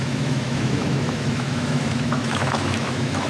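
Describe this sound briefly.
Steady hum of food-factory kitchen machinery.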